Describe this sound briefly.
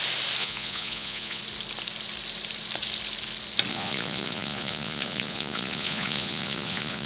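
Oil sizzling steadily around a large masala-coated seer fish shallow-frying in a pan, with a steady low hum underneath.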